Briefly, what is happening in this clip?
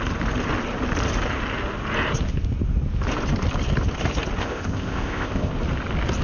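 Mountain bike ridden fast down a dirt trail: tyres rumbling over the ground and wind buffeting the microphone, a steady noisy rush that drops briefly a few times.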